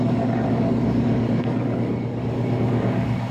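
El Galeón 70-ton pneumatic punch press running, giving a steady mechanical hum with a low drone; no press stroke or impact is heard.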